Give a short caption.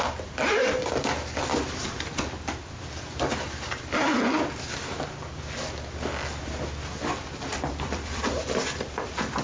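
Handling noise of a denim tote bag.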